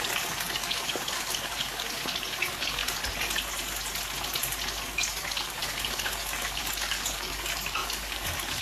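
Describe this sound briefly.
Food deep-frying in hot oil.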